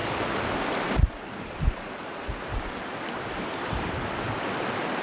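Fast, shallow river running over rocks: a steady rushing. Wind buffets the microphone in short low thumps, the strongest about a second in.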